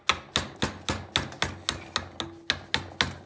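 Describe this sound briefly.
Wood chisel cutting away excess wood from wooden handle scales epoxied onto a knife tang.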